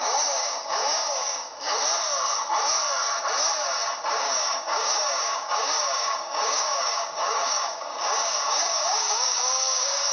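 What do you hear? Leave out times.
Alfa Romeo 179 Formula One car's 3-litre V12 revved in quick repeated blips.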